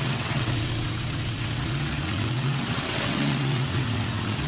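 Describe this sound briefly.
1973 Yamaha TX750's parallel-twin engine running at a steady idle, its pitch rising and falling now and then as the throttle is eased open and let back.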